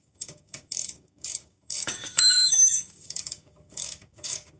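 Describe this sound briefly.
Hand wrenches turning out the slide-pin bolts of a 2003 Honda Accord rear brake caliper: irregular bursts of clicking and metal-on-metal clinks.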